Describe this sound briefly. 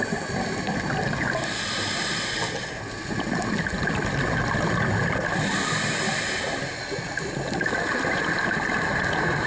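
Scuba diver breathing through a regulator, heard underwater.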